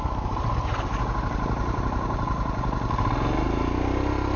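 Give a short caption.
Royal Enfield Himalayan's 411 cc single-cylinder engine running under load, its pitch rising and falling with the throttle as the motorcycle rides through a shallow, rocky creek.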